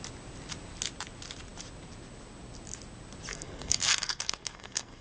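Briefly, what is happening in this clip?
Foil booster pack wrapper being torn open and crinkled.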